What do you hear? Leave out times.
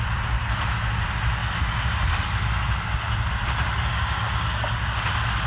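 John Deere 8320 tractor pulling a large square baler through the field, heard as a steady low engine hum.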